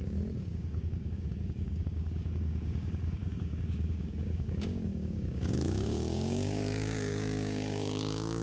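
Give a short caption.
Quad bike engines revving hard under load as they climb a steep sand dune.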